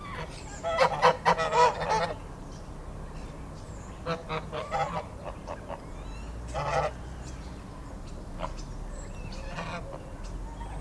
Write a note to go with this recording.
A gaggle of domestic geese in a backgarden ... how many days before they are gone ..? LS 11 integral mics ...